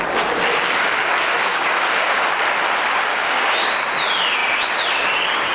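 Theatre audience applauding steadily, with a high whistle that slides down and back up from about three and a half seconds in.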